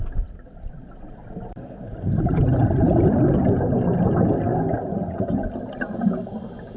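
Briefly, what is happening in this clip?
Scuba diver breathing through a regulator underwater.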